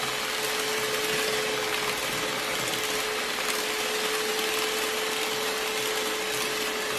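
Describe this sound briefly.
Electric hand mixer running steadily, its twin wire beaters whipping a cream-and-cookie ice cream base in a glass bowl to aerate it. A steady motor whine over an even whirring rush.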